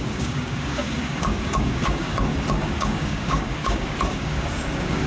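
Meat cleaver chopping through a roast duck onto a round wooden chopping block: a quick run of about nine chops, roughly three a second, each a sharp knock with a short ring.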